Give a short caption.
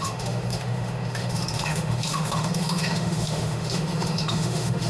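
Tap water running into and over a glass bottle being rinsed in a stainless steel sink, with splashing and dripping, over a steady low hum.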